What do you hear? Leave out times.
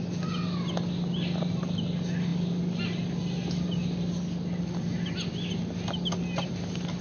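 Young chicks peeping in short high calls.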